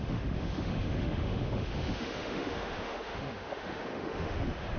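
Wind buffeting the microphone with a steady low rumble, over surf washing in the shallows.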